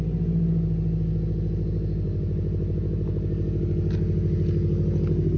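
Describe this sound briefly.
2019 Subaru WRX STI's turbocharged 2.5-litre flat-four.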